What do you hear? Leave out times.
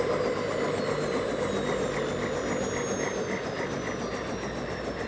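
Helicopter running.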